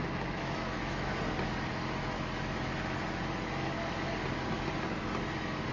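Small engine of a towing vehicle running steadily under load as it pulls a log along the ground.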